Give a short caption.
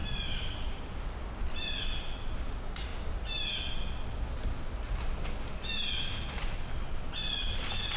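A bird in woodland calling repeatedly: about eight short, harsh, slightly falling calls at uneven intervals.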